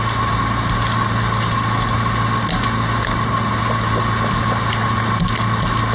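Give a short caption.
A small resin roller being worked over wet fiberglass mat on a fiberglass chair shell, with a few sharp clicks.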